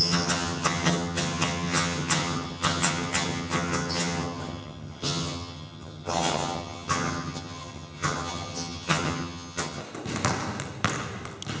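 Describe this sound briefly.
A basketball dribbled hard and fast on a wooden sports-hall floor, a dense run of sharp bounces that echo around the hall.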